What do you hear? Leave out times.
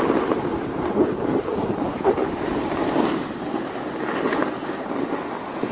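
Wind rushing over the microphone together with the steady hiss and scrape of riding downhill over packed snow, swelling and easing as the filmer turns.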